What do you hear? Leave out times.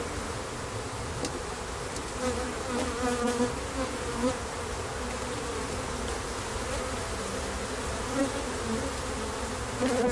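A colony of European dark honey bees buzzing over an open hive: a steady hum that swells as bees fly close, with a few sharp knocks as the wooden frames are handled.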